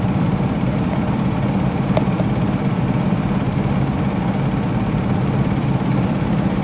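Steady low background hum of the room with no speech, and a faint click about two seconds in.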